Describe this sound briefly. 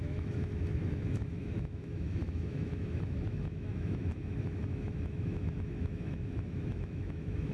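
Airbus A320 cabin noise on approach: the steady roar of the engines and airflow heard from a window seat, with a thin humming tone held at one pitch throughout.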